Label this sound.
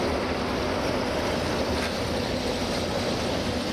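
freight train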